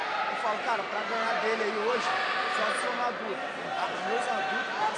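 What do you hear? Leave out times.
Many overlapping voices in a large, echoing sports hall, a crowd chattering with no single speaker standing out, and a few short sharp knocks scattered through it.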